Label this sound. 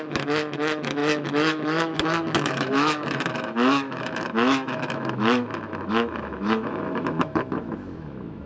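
car engine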